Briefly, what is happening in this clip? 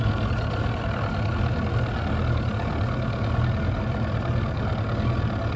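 A boat's outboard motor running steadily at low speed, a low even hum as the boat moves slowly through the water.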